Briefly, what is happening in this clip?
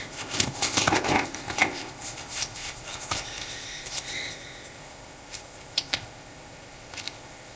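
Rapid, irregular clicks and short scraping sounds from dabbing and spreading JB Weld epoxy onto cotton paper with a sponge and a small blade.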